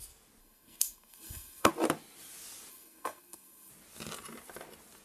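Handling noise as a handheld diamond tester is moved and set down on a wooden table: several sharp clicks and knocks, the loudest about two seconds in, with rustling in between and a short scuffle near the end.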